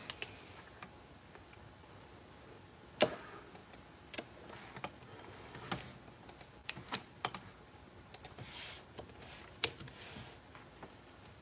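Sparse, irregular clicks of a computer keyboard over near-silent room tone, a dozen or so scattered taps with gaps between them.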